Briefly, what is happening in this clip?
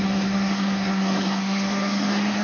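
Suzuki Samurai's engine revving hard under load in deep mud, held mostly at steady high revs.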